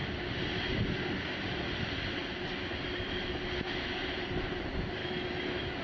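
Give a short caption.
Long freight train hauled by electric locomotives, with one at the head and another pushing at the rear, rolling slowly over a curved viaduct on an electrified line. It makes a steady rumble of wagons with a constant hum from the locomotives.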